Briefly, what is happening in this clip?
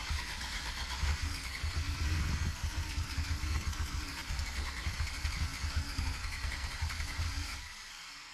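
Freshly built classic Mini 1330 cc A-series engine being cranked on its starter during its first start attempts.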